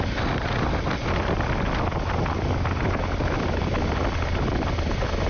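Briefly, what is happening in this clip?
KTM 1190 Adventure's V-twin engine running at road speed, with heavy wind noise on the microphone.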